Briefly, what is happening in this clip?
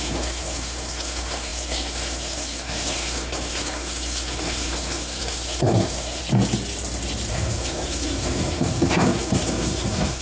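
Dishes washed by hand at a kitchen sink.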